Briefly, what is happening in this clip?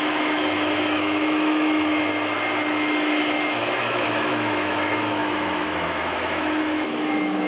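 1991 Kenmore heavy-duty twin-fan upright vacuum cleaner running steadily while pushed back and forth over carpet, a constant motor hum with a steady whine over the airflow. It is fitted with a bad drive belt, which the owner thinks may be one that is too large.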